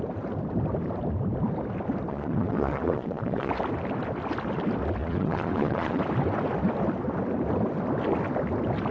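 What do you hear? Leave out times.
Underwater ambience: a steady rumbling, gurgling water noise.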